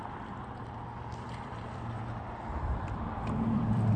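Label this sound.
engine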